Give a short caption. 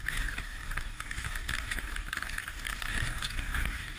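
Mountain bike ridden over a rocky trail, heard through a handlebar-mounted camera: continuous irregular rattling and knocking of the bike over stones, with tyre and wind noise.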